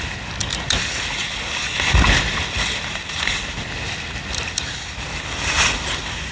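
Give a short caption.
Water washing along a small sailboat's hull and wind on the microphone, with several short knocks and rustles of sail cloth as the genoa is handled on the foredeck.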